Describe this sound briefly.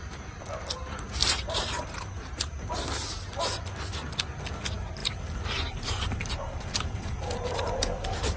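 Close-up eating sounds: a man chewing a mouthful of roast chicken and sausage, with many short wet clicks and lip-smacks and a few brief breathy slurps, over a low rumble.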